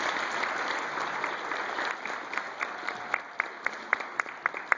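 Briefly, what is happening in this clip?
Audience of schoolchildren applauding in a gymnasium as a strings piece ends.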